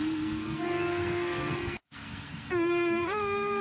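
Humming on held notes: one long low note that creeps slightly up in pitch and cuts off abruptly about halfway through. After a brief gap, a louder, buzzier held note starts and steps up in pitch near the end.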